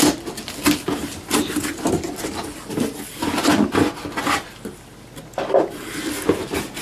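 Cardboard box handled by hand: the top flap of the box opened and folded back, with scattered knocks and scrapes of cardboard.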